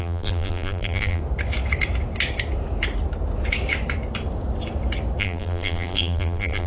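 Plastic wiring-harness plugs of an LED taillight being handled and pushed into their connectors: many light, irregular plastic clicks and ticks over a low steady rumble.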